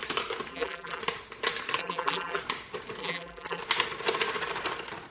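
Paper cake-mix pouch crinkling and rustling as it is shaken and tapped empty, with dry sponge mix pouring into a glass mixing bowl: a run of irregular small crackles and clicks.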